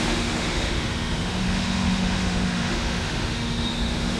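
Quadcopter's four 900 kV brushless motors and propellers running steadily in flight: a steady low hum with a faint high whine over a haze of rushing air.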